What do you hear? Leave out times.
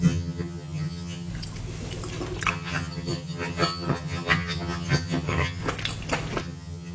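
Close-miked eating sounds: chewing and biting lamb ribs and tzatziki, with many short wet mouth clicks and a few louder sharp clicks.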